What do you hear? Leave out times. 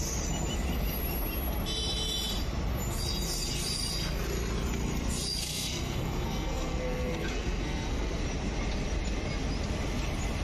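Indian Railways passenger train of ICF coaches passing: a steady rumble of coach wheels on the rails.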